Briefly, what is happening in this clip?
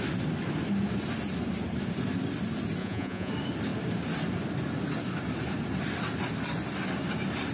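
Diesel locomotive hauling a long oil tank-wagon freight train passes close by.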